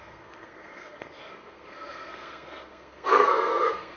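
A walker's loud, heavy breath out, a single puff lasting under a second near the end, over a faint quiet background.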